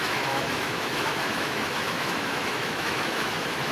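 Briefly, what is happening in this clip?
Light rain falling steadily on the roofs, an even hiss.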